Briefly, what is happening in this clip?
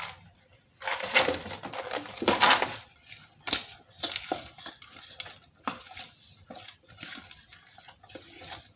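Silicone spatula scraping and knocking against a stainless steel mixing bowl as raisins are folded into thick cake batter.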